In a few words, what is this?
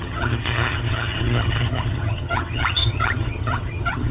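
small animal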